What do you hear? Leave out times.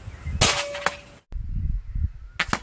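A single shot from a .177 PCP air rifle.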